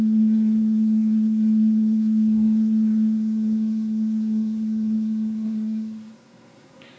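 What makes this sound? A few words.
cello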